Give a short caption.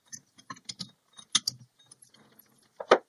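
Scattered light metallic clinks, clanks and rattles as a short steel blank is handled and clamped in a four-jaw lathe chuck. There are three louder clanks.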